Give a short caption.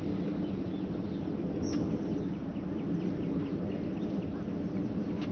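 A steady low outdoor drone, with a few short high bird chirps scattered through it.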